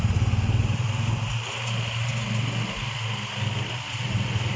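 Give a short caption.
Vehicle engine running steadily on the move, with a steady hiss of wind and road noise over it.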